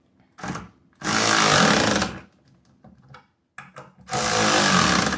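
Impact wrench running in two bursts of about a second each, driving the nuts tight on a steel hinge bracket bolted to an oak table leg, with a short blip of the tool just before each burst.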